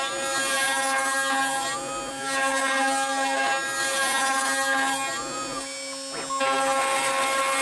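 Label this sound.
CNC router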